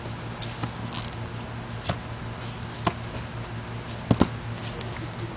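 Steady low hum with a thin high whine, broken by a few scattered sharp taps and knocks about a second apart, the loudest a quick double knock near the end.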